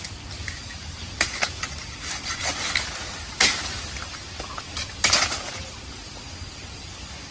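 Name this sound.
knocks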